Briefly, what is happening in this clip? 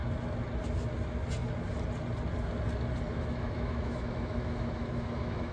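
Steady hum and whoosh of a small electric fan heater running.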